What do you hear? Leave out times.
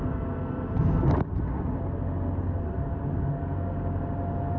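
Inside a city bus under way.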